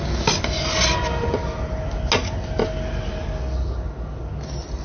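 A long knife cutting through an orange on a plate, the blade scraping and striking the plate in a few sharp clinks that ring briefly; the loudest clink comes about two seconds in.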